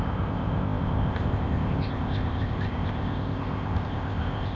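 Steady low background rumble with an even low hum, and a few faint short high chirps about two seconds in and again near the end.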